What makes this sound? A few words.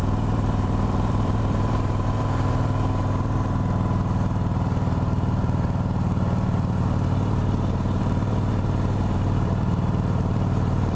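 vehicle engine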